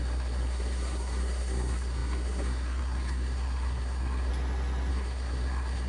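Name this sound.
vehicle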